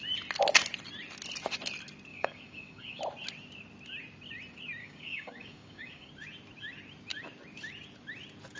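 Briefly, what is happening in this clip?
Newly hatched Indian peafowl chicks peeping in fast trains of short, high, falling peeps. Scattered sharp clicks come from eggshell being handled and broken.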